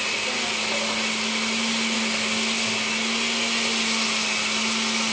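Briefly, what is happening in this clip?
Countertop blender running, puréeing chopped onion, bell peppers, cilantro and garlic with a little water for a sofrito.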